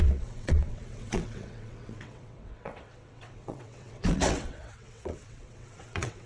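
Footsteps on a tile floor and wooden stairs, about two a second at first and then slower, with a brief louder rattle about four seconds in.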